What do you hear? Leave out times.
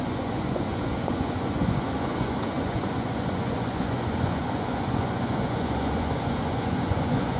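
Steady noise of surf washing onto the beach and wind on the microphone, under the drone of a motorised outrigger fishing boat heading in.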